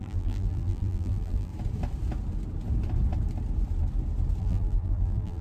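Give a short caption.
Road noise inside a Tesla electric car driving on a wet road in the rain: a steady low rumble of tyres on wet pavement, with no engine sound.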